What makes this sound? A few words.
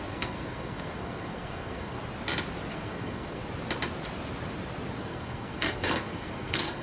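hair handling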